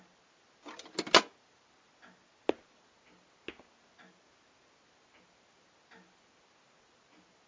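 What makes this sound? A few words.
glassware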